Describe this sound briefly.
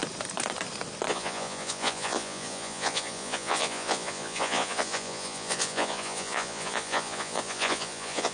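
Rain pattering steadily on a tarp shelter.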